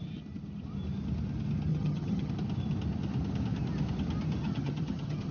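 Main battle tank driving past: a deep, steady engine rumble, with a fast, even clatter joining in about one and a half seconds in.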